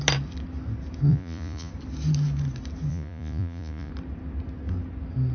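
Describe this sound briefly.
A sealed plastic watch-parts packet being peeled and worked open by hand, crinkling and crackling with scattered small clicks.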